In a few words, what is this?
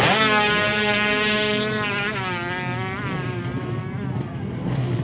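motorcycle engine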